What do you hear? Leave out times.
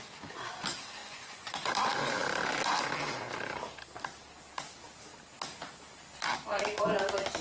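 Dogs moving on a wooden floor with scattered sharp clicks and scuffles.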